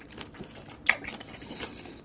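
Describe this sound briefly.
Close-miked chewing of boiled webfoot octopus.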